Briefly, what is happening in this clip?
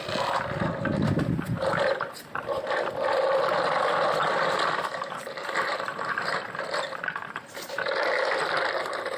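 Handmade wooden toy trucks' wheels rolling over a rough stone floor.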